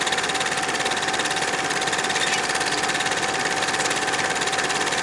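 Film projector running: a steady mechanical clatter with a rapid, even flutter and a thin steady hum.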